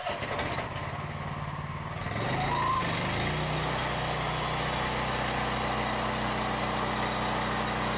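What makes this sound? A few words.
sawmill engine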